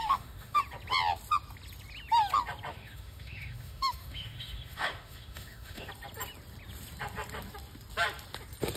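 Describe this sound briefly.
A family of black swans calling.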